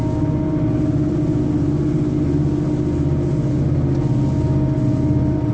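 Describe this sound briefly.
Automatic carpet washing machine running: a loud, steady motor hum with a low pulsing beat.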